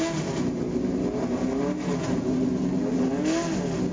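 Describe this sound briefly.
Racing car engine with open intake trumpets running and being blipped.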